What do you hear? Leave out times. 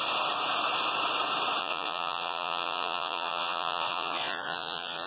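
Brazing torch flame hissing steadily on a copper refrigerant line joint at a refrigeration compressor stub, with nitrogen flowing through the line.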